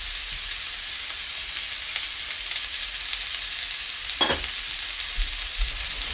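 Diced celery and onion sizzling in olive oil in a hot stainless steel pan: a steady hiss, with a couple of short clicks about four and a half seconds in and near the end.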